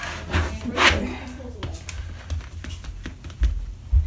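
Apple Polishing Cloth rubbing across a MacBook Air's glass display in short wiping strokes, with scattered scuffs and a few soft bumps as the laptop is handled on the desk.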